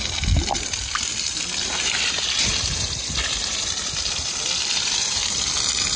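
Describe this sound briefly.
A hose spraying a jet of water over freshly poured concrete blinding, a steady hiss of spray falling on the wet surface, wetting the fresh concrete to keep it moist while it cures.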